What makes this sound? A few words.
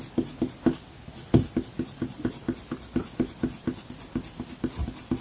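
coloured pencil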